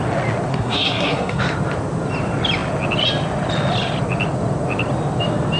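Small birds chirping: short, scattered tweets and chirps over a steady low background noise.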